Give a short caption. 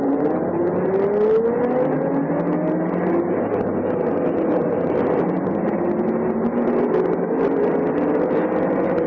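MAN SL 202 city bus's diesel engine pulling the bus through the gears of its ZF manual gearbox.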